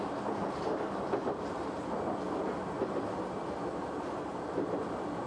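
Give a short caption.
KiHa 100 diesel railcar running along the line, heard from the front of the train: a steady rumble of engine and wheels on rail.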